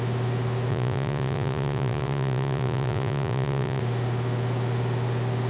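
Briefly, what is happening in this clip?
A steady motor hum with a few steady tones that shift slightly in pitch a few times.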